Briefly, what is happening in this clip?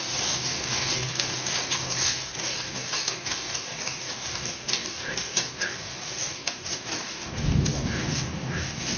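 Aluminium foil crinkling and crackling as it is pressed loosely over a cake pan, a run of quick irregular crackles.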